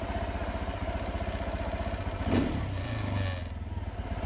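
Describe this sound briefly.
AKT 250 TT AdvenTour motorcycle engine idling steadily.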